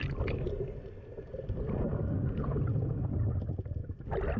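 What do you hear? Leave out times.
Muffled underwater water noise picked up by a submerged camera: an irregular low rumbling and gurgling of moving water.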